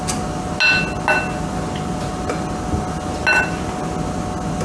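Stainless-steel flour sifter clinking against a glass mixing bowl as flour and cocoa are sifted in: three sharp ringing clinks, two close together about a second in and one about three and a half seconds in.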